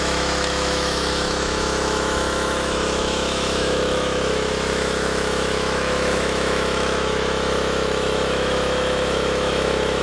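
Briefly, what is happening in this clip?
Small portable generator's engine running steadily at a constant speed.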